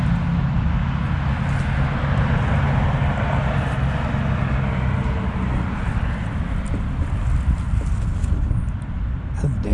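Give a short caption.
Road traffic.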